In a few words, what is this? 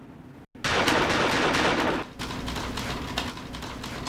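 gunfire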